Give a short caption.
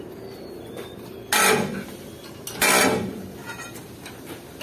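Hand hammer striking steel parts at a truck's rear axle and leaf-spring seat.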